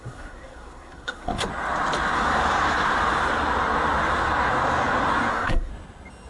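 A car on the road with a few light knocks, then a steady rushing noise for about four seconds, ending in a single loud crash impact.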